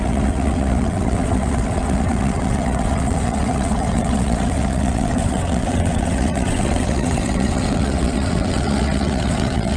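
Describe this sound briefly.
Offshore powerboat V8 engines running loud and revving.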